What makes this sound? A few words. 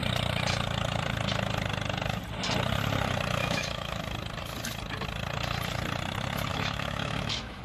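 tractor engine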